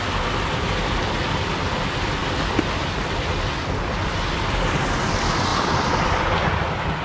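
Wind buffeting the camera microphone: a steady rushing noise with an unsteady low rumble, and one small click about two and a half seconds in.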